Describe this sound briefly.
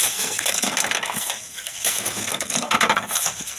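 Sand and gravel being scraped with a hand hoe and shaken through a wire sifting screen.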